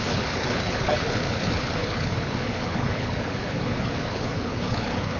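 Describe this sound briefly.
Large bus engine idling steadily at close range, with a few short hisses.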